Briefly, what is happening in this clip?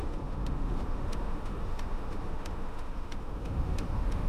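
Car driving along a city road, heard from inside the cabin: a steady low rumble of tyre and engine noise, with faint scattered ticks.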